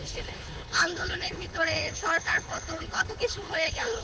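Speech: a young woman talking in Bengali, with a steady low background rumble.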